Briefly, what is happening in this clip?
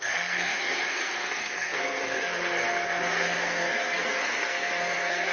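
Immersion stick blender puréeing lentil soup in a steel pot.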